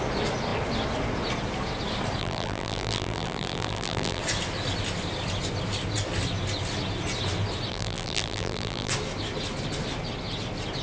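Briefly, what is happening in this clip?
Steady outdoor rumble of engines or traffic.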